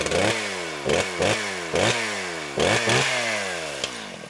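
Small petrol engine revved in about six quick throttle blips, its pitch falling after each, then winding down and fading near the end.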